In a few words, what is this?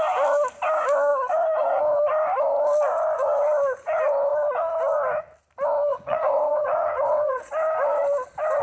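beagle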